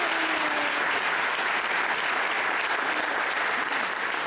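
Crowd applauding, dense steady clapping from many hands.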